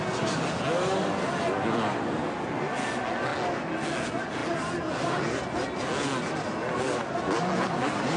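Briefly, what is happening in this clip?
Several two-stroke motocross bikes racing, their engines revving up and down, many pitches overlapping as the riders work the throttle through jumps and turns.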